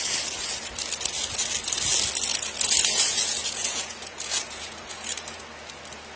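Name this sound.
packaging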